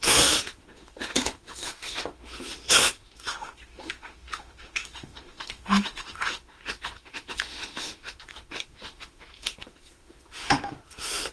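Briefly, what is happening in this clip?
People slurping instant ramen noodles and chewing, in a string of short slurps with quieter chewing between.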